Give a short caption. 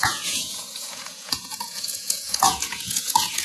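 Packing material being cut and pulled off a new bicycle: plastic wrap and cardboard rustling and crinkling, broken by a few sharp snaps and clicks, with a few soft knocks of parts being handled.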